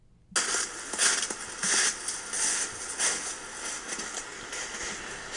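Footsteps crunching in snow, several steps roughly half a second apart, starting about half a second in over the steady hiss of a trail camera's microphone.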